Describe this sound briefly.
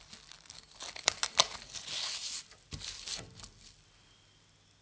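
Plastic cling film crackling as it is handled and pressed over a glass mixing bowl.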